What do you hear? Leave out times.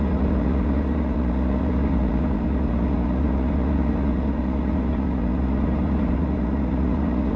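AEG 8000 Series Lavamat washing machine on its final spin.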